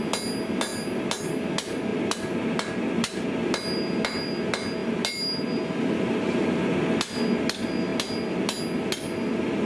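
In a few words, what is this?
hammer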